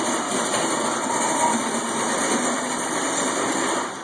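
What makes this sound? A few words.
motor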